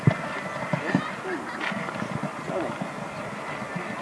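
A person coughing a couple of times close to the microphone, over faint voices in the background.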